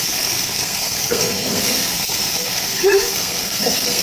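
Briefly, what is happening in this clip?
Diced onion and garlic sizzling steadily as they sauté in a nonstick frying pan. A plastic spatula stirs them, with a few light clicks against the pan.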